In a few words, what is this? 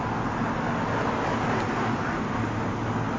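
road traffic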